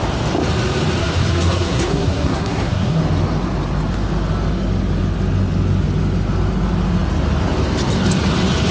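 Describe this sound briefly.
Steady low hum around a parked car.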